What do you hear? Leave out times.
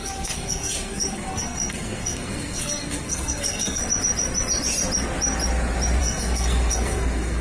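Young canary giving short, high chirps scattered through.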